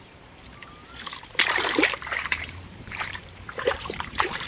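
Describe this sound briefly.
Hands and bare feet sloshing and squelching in shallow muddy water, in a few irregular bursts.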